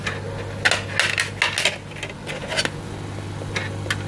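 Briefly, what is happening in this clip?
Plastic DVD cases clicking and clattering as a DVD is pulled from a shelf, its case snapped open and the disc handled: a string of sharp clicks.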